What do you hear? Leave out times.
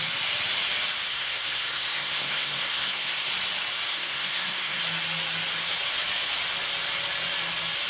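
Angle grinder running steadily while its disc grinds the steel head of a ball pein hammer: a continuous loud hiss of grinding over a steady motor whine.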